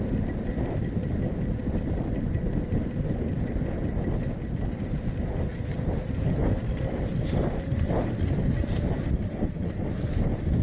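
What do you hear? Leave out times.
A mountain bike rolling fast down a rough dirt road, with wind buffeting the microphone and the frame rattling over the surface, and scattered jolts from bumps.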